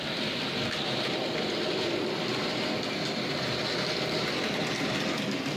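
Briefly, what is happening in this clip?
OO gauge model freight train running.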